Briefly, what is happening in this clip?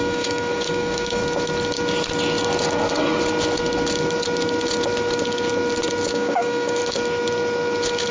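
Homemade octagon barrel twisty puzzle (a modded Rubik's cube with hand-cut, spray-painted plastic pieces) being turned through a solve.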